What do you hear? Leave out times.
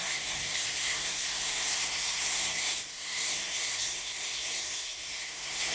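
Handheld angle grinder running steadily, grinding flush the sharp screw tips that poke through the wooden frame boards.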